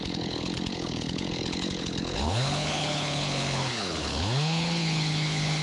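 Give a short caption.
Stihl top-handle chainsaw running at full throttle, cutting through a tree trunk.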